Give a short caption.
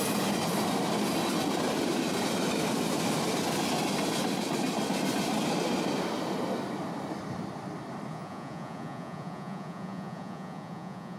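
Florida East Coast Railway mixed freight cars rolling past close by: steady wheel-on-rail noise with clickety-clack over the rail joints and a thin high wheel squeal.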